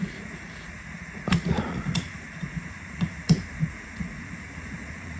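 About five faint, scattered plastic clicks as a replacement screen is pressed and snapped onto a Samsung Galaxy A23 5G's frame.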